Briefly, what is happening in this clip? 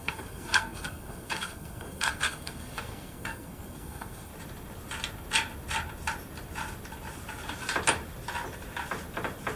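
Light, irregular plastic clicks and ticks as a shower hose's end nut is turned by hand onto a handheld shower head.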